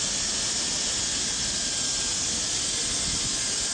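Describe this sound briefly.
Peppercorn A1 steam locomotive 60163 Tornado running slowly into the station platform with a steady hiss of steam.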